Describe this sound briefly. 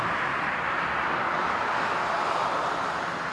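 Airbus A330-300 airliner's Rolls-Royce Trent 700 turbofans at take-off thrust as it lifts off and climbs away.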